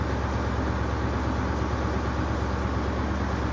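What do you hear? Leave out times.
Heavy truck engine idling steadily with a low, even hum, the engine of the crane holding a concrete well ring on its chains.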